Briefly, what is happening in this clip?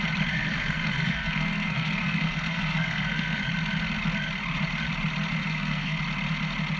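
Motorcycle engine running steadily as the bike rides over a rough dirt track.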